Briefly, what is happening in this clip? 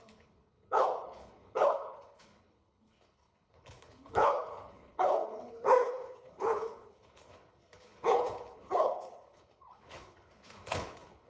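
A dog barking repeatedly in short, sharp barks, some in quick pairs.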